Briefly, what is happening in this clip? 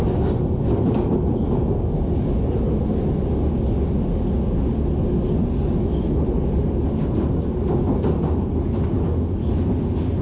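London Underground 1973 stock train running through a tube tunnel, heard from inside the carriage: a loud, steady rumble of wheels and running gear.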